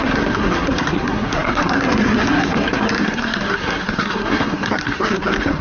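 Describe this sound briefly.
Mountain bike descending a rough dirt trail: steady tyre noise over the ground with the bike rattling and clattering, swelling and easing with the terrain.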